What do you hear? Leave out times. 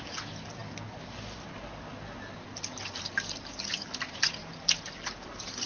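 Raw shell-on shrimp being washed by hand in a ceramic bowl of water.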